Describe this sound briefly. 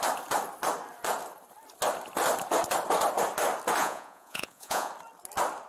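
Sustained gunfire from police handguns: many shots from several guns in rapid succession.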